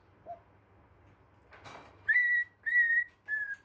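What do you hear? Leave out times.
African grey parrot making a string of short whistles, chirps and clicks.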